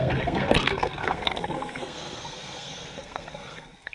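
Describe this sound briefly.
Scuba diver breathing through a regulator underwater.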